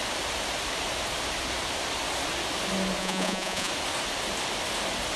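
A steady, even rushing hiss throughout, with a brief low hum a little past the middle.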